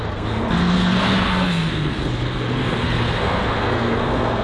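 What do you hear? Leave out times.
A race car driven hard through a slalom course: the engine is held at high revs, drops in pitch and climbs again several times as it lifts, shifts and accelerates.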